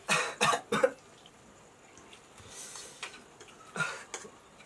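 A man coughing from the chilli burn of extra-spicy noodles: a quick run of three coughs in the first second, then another short burst of coughing about four seconds in.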